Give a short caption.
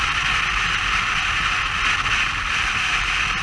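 Motorcycle travelling at a steady speed: an even, unbroken rush of wind and road noise over the low engine rumble.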